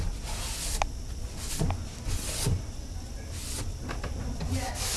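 A cloth rag rubbing across bare pine boards in about five short, hissy wiping strokes, over a low steady rumble.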